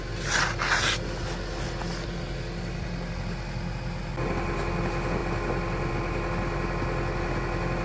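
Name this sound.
snow brush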